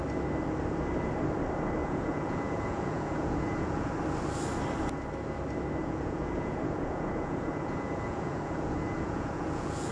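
A steady mechanical hum with a few constant tones over an even rushing noise, unchanging throughout.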